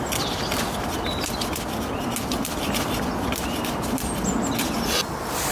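A garden machete drawn like a drawknife along a log, scraping and shaving off bark and wood, with irregular sharp clicks as the blade catches and chips snap off.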